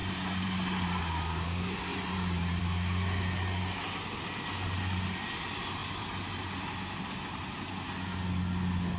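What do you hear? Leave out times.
Rice combine harvesters running at work: a steady low engine hum under a wash of machine noise.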